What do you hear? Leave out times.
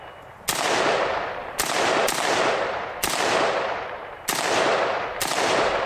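A VZ 2008 (vz. 58-pattern) semi-automatic rifle firing 7.62x39 steel-case rounds.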